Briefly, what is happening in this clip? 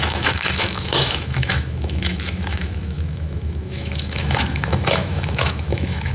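Hands kneading and squishing sticky slime in a glass bowl: a run of wet popping and crackling clicks.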